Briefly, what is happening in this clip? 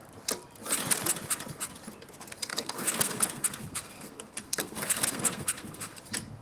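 Honda mower engine being pull-started with its recoil starter.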